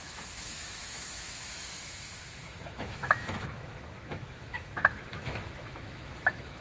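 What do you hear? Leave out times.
Hudswell Clarke 0-6-0ST saddle-tank steam locomotive working a train of coal wagons past.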